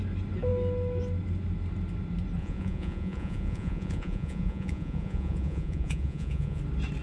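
Steady low cabin hum inside a parked Boeing 737-500, with a single chime about a second in, then scattered clicks and knocks and faint passenger voices.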